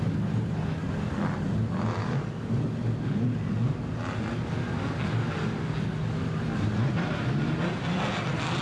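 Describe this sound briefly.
Several old Japanese cars with straight-pipe exhausts idling and creeping forward at low speed.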